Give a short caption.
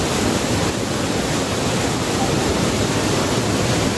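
Steady rush of falling water from a waterfall running full after heavy monsoon rain.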